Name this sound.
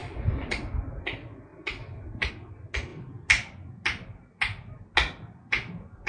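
massage hands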